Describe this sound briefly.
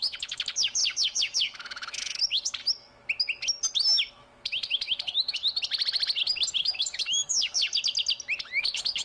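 Small songbirds singing: long runs of fast, high chirping trills, broken by short pauses.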